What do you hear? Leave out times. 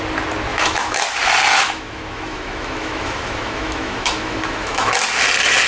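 Cordless ratchet spinning bolts out of the ignition coils in two short runs, with sharp metallic clicks of tool and bolts against the engine between them. A steady low hum sits underneath.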